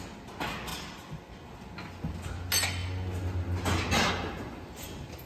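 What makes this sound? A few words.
cattle crate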